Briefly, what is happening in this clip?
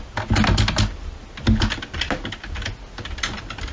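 Typing on a computer keyboard.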